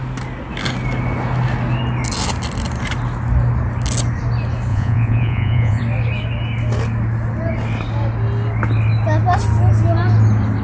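Outdoor ambience: a steady low hum with faint chirps and a few light clicks.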